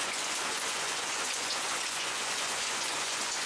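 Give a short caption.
Steady rain falling in an even hiss.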